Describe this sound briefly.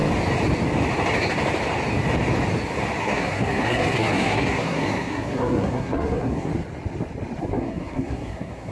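Express train of LHB coaches passing through a station.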